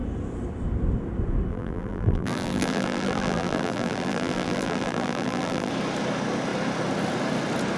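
A low rumble, then, from about two and a half seconds in, an abrupt change to a steady sizzling hiss with scattered faint clicks, as a heated knife blade is worked against a go-kart racing tyre and the rubber smokes.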